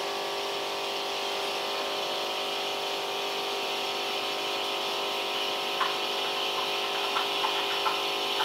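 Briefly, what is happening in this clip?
Krups XP 3440 espresso machine's pump humming steadily as it brews espresso into two cups.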